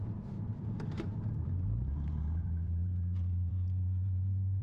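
Twin-turbo 1JZ-GTE straight-six of a Toyota JZX90 Mark II Tourer V, fitted with a pod filter, heard from inside the cabin while driving. A couple of sharp clicks come about a second in. The engine note rises just before two seconds in, then holds steady.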